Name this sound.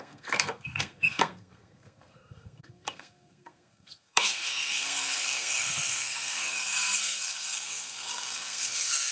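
circular saw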